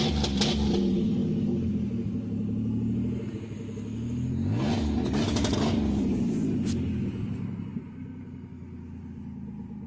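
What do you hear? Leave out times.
Dodge Caravan's 3.3 L V6 running straight-piped, its exhaust cut off right after the catalytic converters. It idles.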